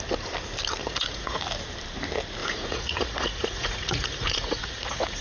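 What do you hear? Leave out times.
Close-miked chewing of pork rib meat being gnawed off the bone: faint, irregular wet clicks and smacks from the mouth.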